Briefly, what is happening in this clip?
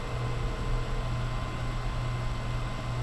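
Steady low electrical hum over a faint even hiss.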